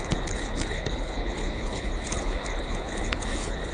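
Crickets chirping in a steady, continuous high drone, with a few faint clicks.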